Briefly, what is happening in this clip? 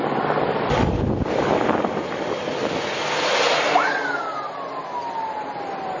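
Rushing outdoor noise.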